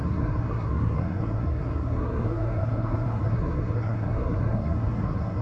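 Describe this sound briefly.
Honda Gold Wing DCT's flat-six engine idling steadily.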